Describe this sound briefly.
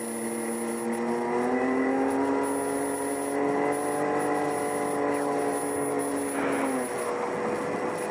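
Race vehicle's engine running at steady revs, heard from inside the roll-caged cab.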